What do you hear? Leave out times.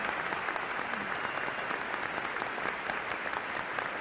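Audience applauding at length to welcome a speaker.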